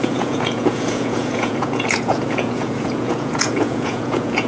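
Close-miked chewing of a mouthful of vinegar-cured mackerel sashimi, quiet, with faint soft crunches and wet mouth clicks every second or so.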